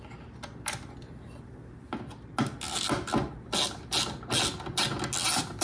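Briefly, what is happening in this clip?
A 1/4-inch drive ratchet clicks fast as it turns a T20 Torx bit on an extension, working the microwave magnetron's mounting screws. There are two runs of clicking.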